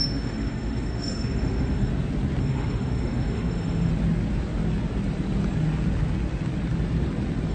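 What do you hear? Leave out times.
Road traffic rumbling past, with a vehicle's engine droning low.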